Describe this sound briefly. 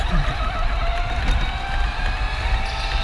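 Electric go-kart motor whining.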